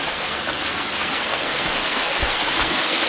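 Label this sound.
creek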